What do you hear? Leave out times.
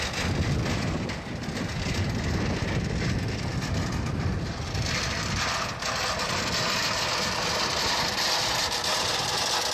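Forklift engine running as it slowly tows an unpowered railcar along dock rails, with wind rumbling on the microphone.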